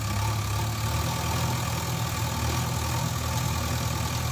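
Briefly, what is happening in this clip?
JCB backhoe loader's diesel engine running under working load, its pitch rising and falling several times as the loader is worked.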